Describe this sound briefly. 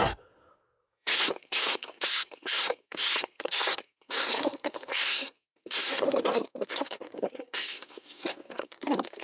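Breath blown by mouth into the valve of an inflatable camping sleeping pad, one breath after another.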